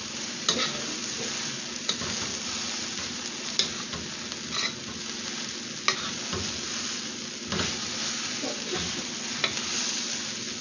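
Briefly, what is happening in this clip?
Rice and shredded cabbage sizzling in a hot steel wok while a metal wok spatula scrapes and taps the pan in an irregular clatter.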